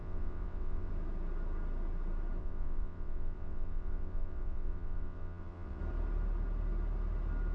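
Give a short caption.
Steady drone of a double-decker bus's engine and road noise heard from inside on the upper deck, with a strong low rumble and a faint steady high whine.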